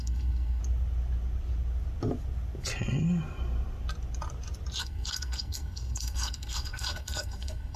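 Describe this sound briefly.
Small sharp clicks and ticks of a precision Torx screwdriver working small screws into a thin metal hard-drive bracket, with the bracket handled and set down.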